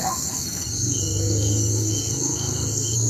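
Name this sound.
zebra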